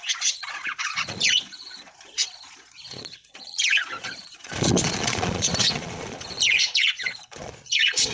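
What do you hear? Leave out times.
A flock of budgerigars chattering in quick, high chirps that come in louder clusters.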